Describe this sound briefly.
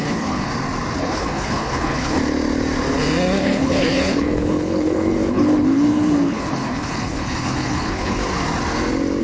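KTM dirt bike's single-cylinder engine under way on the throttle.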